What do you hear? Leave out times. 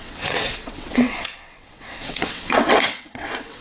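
Plastic LEGO pieces being handled and fitted together.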